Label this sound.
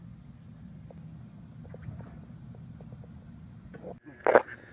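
impact wrench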